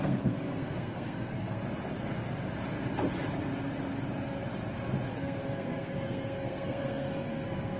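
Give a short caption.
Kobelco excavator's diesel engine running steadily as it digs in the river.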